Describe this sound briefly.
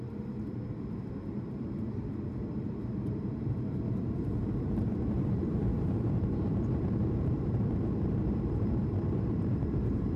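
Airbus A220-300's Pratt & Whitney PW1500G geared turbofans heard from the cabin, spooling up to takeoff thrust.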